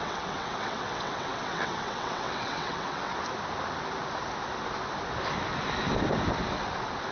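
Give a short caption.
Steady outdoor noise.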